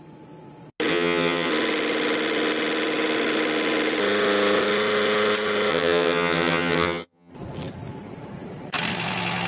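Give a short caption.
A few light clinks.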